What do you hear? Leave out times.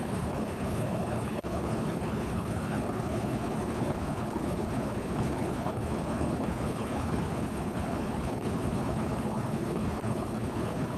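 Pilatus PC-12's single Pratt & Whitney PT6A turboprop engine and propeller running steadily in cruise, heard inside the cockpit: a constant low hum under a broad rush of airflow.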